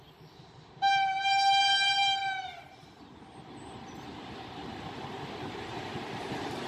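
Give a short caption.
Small birds chirping.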